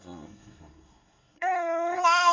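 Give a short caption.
A baby babbling.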